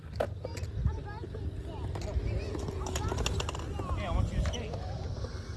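Skateboards on a concrete skatepark: a steady low rumble of wheels rolling, with sharp clacks and knocks of boards scattered throughout, and voices in the background.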